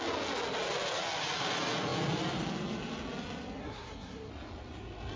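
F-35 Lightning II's single F135 afterburning turbofan engine, a loud jet noise as the fighter passes, fading noticeably in the second half.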